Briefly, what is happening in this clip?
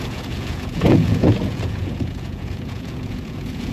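Rain pattering steadily on a car's windshield and roof, heard from inside the cabin.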